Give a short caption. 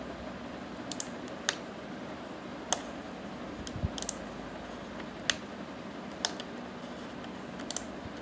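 Computer keyboard and mouse clicks.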